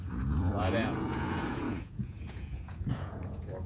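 A cow mooing: one long, low moo of about a second and a half, starting just after the start.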